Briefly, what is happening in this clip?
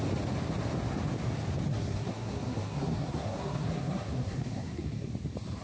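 Small waves breaking and washing up onto a sandy beach, a continuous wash of surf with gentle swells in level, with wind buffeting the microphone.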